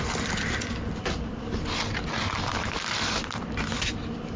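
Plastic poly mailer bag and cardboard mailing envelope crinkling and rustling as they are handled, in irregular bursts.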